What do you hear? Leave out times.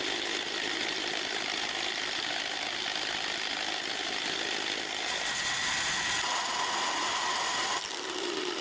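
Milling machine running with a single-point fly cutter cutting gear teeth into a small steel blank on a dividing head, taking the teeth to full depth.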